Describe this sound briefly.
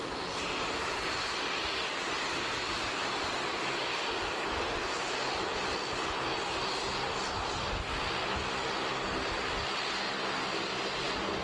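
Bombardier DHC8-Q400's two Pratt & Whitney PW150A turboprop engines running at taxi power as the aircraft taxis. A steady propeller drone with a layered hum under a rushing whine.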